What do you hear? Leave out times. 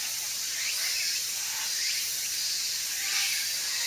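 Outdoor ambience of a bird enclosure: a steady hiss under many short, scattered bird calls.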